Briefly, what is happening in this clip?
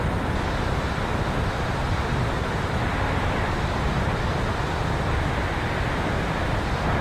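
Steady rush of wind over a camera mounted on the tail of a Sonex Xenos electric airplane in flight. It is an even roar of air with no distinct motor or propeller note standing out.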